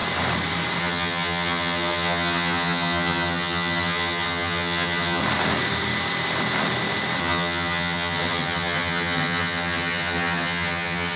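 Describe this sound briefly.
Hilti electric core drill running steadily as its diamond core bit bores into a stone block with water cooling: an even motor whine with a high, constant tone over grinding noise.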